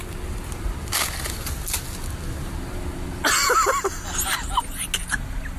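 Car engine idling with a steady low rumble, heard from inside the car, while an ostrich pecks at a paper bag held out of the window, giving sharp taps and rustling. A loud burst of rustling and a person's voice crying out comes about three and a half seconds in.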